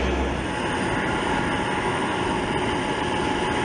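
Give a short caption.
Steady aircraft engine noise on an airfield.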